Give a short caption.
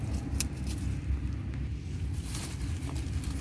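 Scattered sharp clicks, snaps and rustles from hands and tools working among bougainvillea branches, over a steady low rumble.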